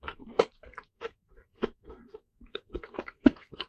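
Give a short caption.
Close-miked crunching and chewing of a deep-fried bread sandwich with a crisp fried crust.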